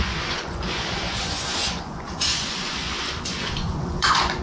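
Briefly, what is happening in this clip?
Aerosol can of Easy-Off oven cleaner hissing in a few short sprays.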